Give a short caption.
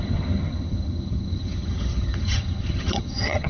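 Handling noises from inside a parked car.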